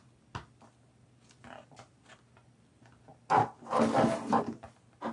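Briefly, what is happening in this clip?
Craft materials being handled at a work table.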